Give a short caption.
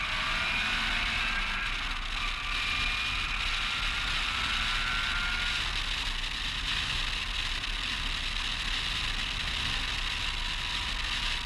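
Ginetta G20 race car's engine at speed, heard from the open cockpit over a steady hiss of wind and road noise.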